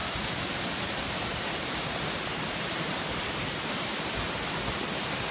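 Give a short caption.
Waterfall and snowmelt cascade rushing, a steady even noise of falling water.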